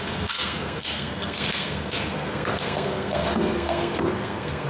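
Spoon clinking and scraping against a metal wok while noodles are scooped up and eaten, in a string of short sharp sounds.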